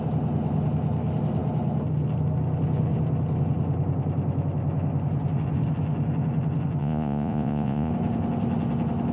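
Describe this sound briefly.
Interior sound of a Grandbird Sunshine coach's 425 PS inline-six VGT turbodiesel (Powertec, Euro 4) cruising on the highway: a steady engine drone under tyre and road noise.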